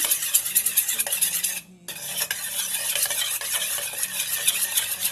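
A metal spoon beating a raw egg in a stainless steel bowl: quick, continuous scraping and clinking of spoon against steel, with a brief break about two seconds in.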